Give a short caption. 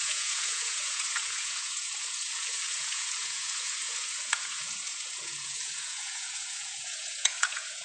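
Battered banana pieces (pisang goreng) deep-frying in hot oil in a wok, with a steady sizzle.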